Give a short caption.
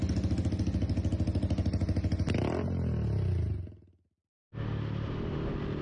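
Yamaha XSR155's single-cylinder engine through an aftermarket Akrapovic-replica exhaust.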